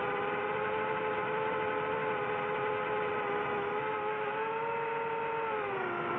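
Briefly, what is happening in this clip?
FPV quadcopter's electric motors and propellers whining steadily in flight, as several close tones.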